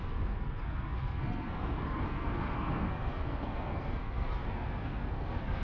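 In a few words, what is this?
traffic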